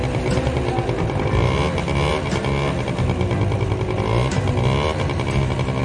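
Motorbike engine running as the bike pulls away, its pitch rising near the end.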